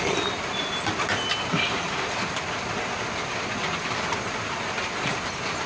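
Close-up eating sounds: a spoon sipping broth and chewing, with a few sharp clicks of a spoon against a bowl, over a steady background hiss.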